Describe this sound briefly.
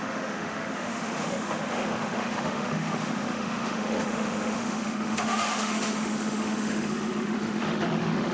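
Backhoe loader's diesel engine running steadily under load, with irregular scraping, crunching and clattering as its bucket digs into soil and dumps broken asphalt and stones.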